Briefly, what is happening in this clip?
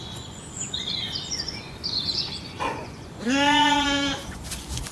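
Zwartbles sheep bleating.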